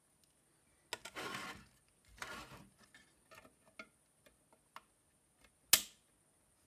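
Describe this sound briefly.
Hands handling the metal case of an ATX power supply and small hardware: scattered sharp clicks and knocks, about six of them, with bursts of rubbing and scraping in between.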